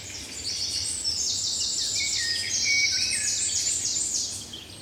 Thuin, Belgique - Birds in the forest
Belgian woods are not forests. It's an accumulation of trees. Inside run deep paths. You will find here shouting cyclists and noisy walkers. Above, it's an uninterrupted flight of take-off and landings. Downstairs is a tourist site: the Aulne abbey. An old vehicles parade makes a devil noise on the cobblestones. On the right is the village of Landelies. Sunday morning is a fine day today. A motorcycle concentration occupies the roads. At the top is Montigny-Le-Tilleul. Strident ambulances tear apart the soundscape. Belgium is that. It's nothing more than a gigantic pile of noise pollution, whatever the time whatever the day.
A moment, you have to mourn. The forest in Belgium no longer exists. These recordings made in the woods concentrate three hours of intense fighting, trying to convince oneself that something is still possible. Something is still possible ?
Common Chaffinch, lot of juvenile Great Tit, Blackbird.
Thuin, Belgium, 3 June 2018, ~08:00